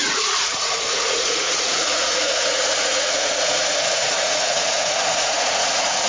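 Garden hose spray nozzle running water into a small metal pail: a steady hissing rush of water that starts abruptly, with a faint note rising a little as the pail fills.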